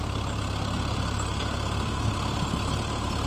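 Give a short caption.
Tractor engine and its towed sugar beet harvester running steadily, growing louder as they approach.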